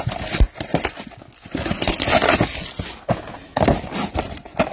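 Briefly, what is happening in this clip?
Plastic shrink wrap being torn and crumpled off a trading card box, in irregular crackling rips with short pauses between them.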